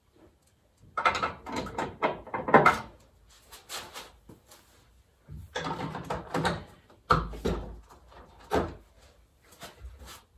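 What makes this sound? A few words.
hand tools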